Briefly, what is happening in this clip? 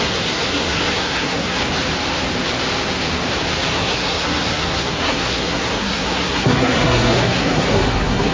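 Steady machinery noise in a ship's engine room, a dense even roar.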